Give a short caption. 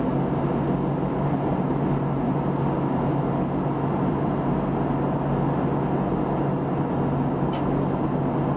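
Steady cabin noise inside an Airbus A320neo in flight: the even rush of airflow and engines, with a constant low hum.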